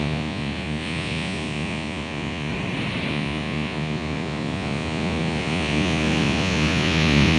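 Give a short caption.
Sampled ocean waves crashing and washing in, several overlapping.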